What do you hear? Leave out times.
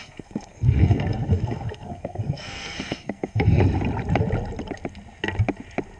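Diver breathing underwater through a regulator.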